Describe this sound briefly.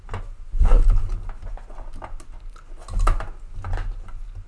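Plastic LEGO pieces clicking and rattling as a hand-held brick model's parts are rotated, slid and folded. Irregular sharp clicks come with dull thumps.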